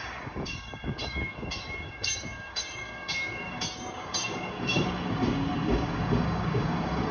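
South Shore Line electric multiple-unit train arriving at a station platform. A bell rings steadily about twice a second and stops about four and a half seconds in. Then the rumble of the train's wheels and the hum of its motors grow louder as the cars pass close by.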